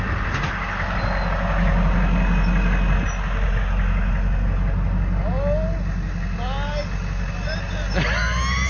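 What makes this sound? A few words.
truck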